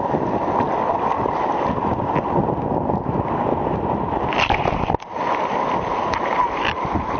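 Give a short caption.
Breaking sea surf and foam washing around a camera held at water level: a loud, steady rush of churning water, broken several times by sudden splashes and brief drop-outs.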